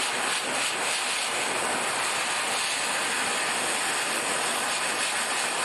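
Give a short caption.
A blow lamp's flame burning steadily against a ceramic catalytic-lamp stone, heating it red-hot.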